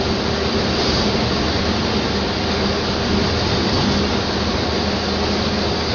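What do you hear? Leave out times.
Steady engine hum and tyre-on-road noise of a vehicle cruising along a highway, heard from on board.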